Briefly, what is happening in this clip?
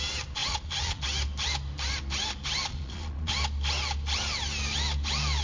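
Cordless drill with a regular twist bit boring a pilot hole through the plastic grille, the motor speed rising and falling as the trigger is worked, the sound stuttering with many short breaks.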